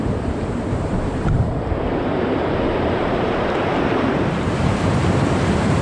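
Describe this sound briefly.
Rushing whitewater of a rocky river rapid, a steady roar of water, with wind noise on the microphone.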